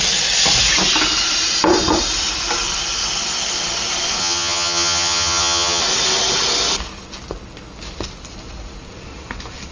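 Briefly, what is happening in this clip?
Kitchen sounds while cooking.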